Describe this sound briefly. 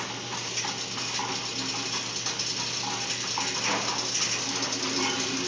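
Motor-driven coffee-processing machine running, a steady hum under a continuous dense rattle.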